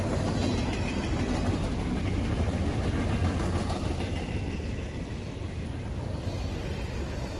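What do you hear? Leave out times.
Double-stack intermodal well cars rolling past, a steady rumble and rattle of steel wheels on the rails.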